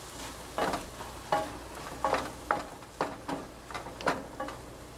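A spatula stirring and scraping mushrooms and kale around a non-stick frying pan, a stroke about every half second, over a steady sizzle. The vegetables are cooking at medium heat in the water they have released.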